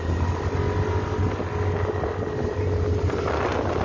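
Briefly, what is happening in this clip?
Riding pillion on a motorcycle taxi through city traffic.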